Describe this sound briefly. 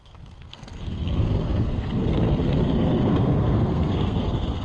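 Wind buffeting a GoPro's microphone on a moving bicycle, a deep rumbling rush that swells and eases.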